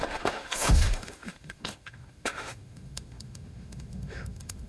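A loud thud about a second in, among scattered knocks and clicks, with a second heavy knock midway.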